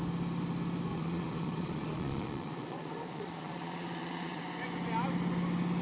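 Portable fire-brigade motor pump engine running steadily, with a constant hum, while drawing water through a suction hose. It is slightly quieter through the middle and comes back up near the end.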